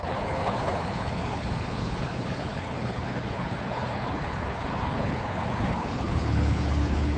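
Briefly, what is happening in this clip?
ALCO diesel locomotive running as it moves slowly on a switching move, with a steady heavy engine sound.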